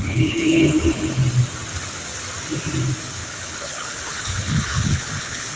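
Heavy rain pouring steadily onto a flat concrete rooftop, an even hiss of downpour.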